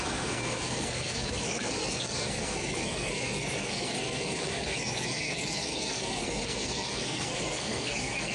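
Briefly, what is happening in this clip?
Steady rush of a shallow rocky stream.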